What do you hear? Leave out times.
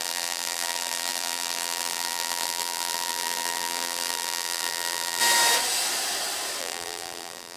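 Electric chainsaw on a Logosol chainsaw mill ripping a two-inch plank lengthwise off a squared log: a steady, even motor whine with the chain cutting wood.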